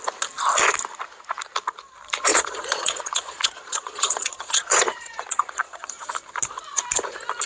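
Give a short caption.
Close-miked eating of curry and rice by hand: wet chewing and lip smacking, a dense patter of mouth clicks with a few louder smacks.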